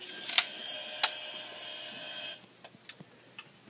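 Two sharp clicks a little over half a second apart as a small handheld radio is handled, over a faint steady high whine that cuts off about two and a half seconds in; a few fainter clicks follow.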